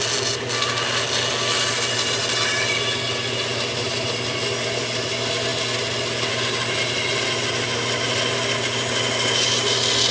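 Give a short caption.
Floor-standing bandsaw starting up suddenly and running with a steady motor hum.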